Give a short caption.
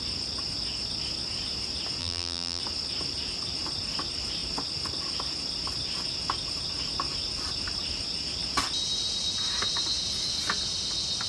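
Steady, high-pitched insect chorus of crickets or cicadas.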